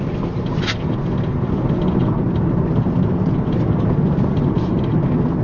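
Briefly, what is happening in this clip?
Tyre and road noise inside a Tesla's cabin as the electric car drives along: a steady low rumble that grows a little louder as the car speeds up.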